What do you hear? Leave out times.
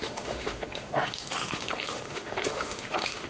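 Close-up eating sounds of a carne asada burrito.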